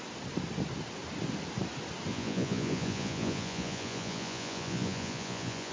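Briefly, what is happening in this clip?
A forest fire roaring: a steady rushing hiss with uneven low rumbling surges, like gusts, and no distinct pops.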